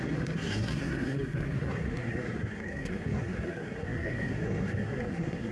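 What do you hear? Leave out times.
Low steady rumble of an idling engine, with a few faint clicks.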